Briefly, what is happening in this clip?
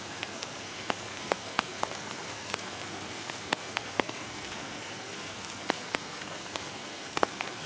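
Steady rain falling on wet ground and a muddy puddle: an even hiss with many heavier drops ticking at irregular intervals.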